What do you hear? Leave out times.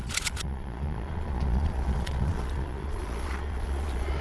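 An engine running steadily at low speed.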